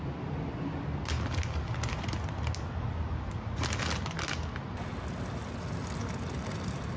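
Crinkling crackles of a plastic instant-ramen packet being handled, in a few short clusters over a steady low background noise. Near the end, water is poured from a kettle into a saucepan with a steady splashing.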